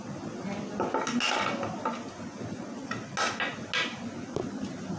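Spoon and spice containers clinking and tapping against a glass mixing bowl as spices are added: a handful of separate clatters, with a sharp single click near the end.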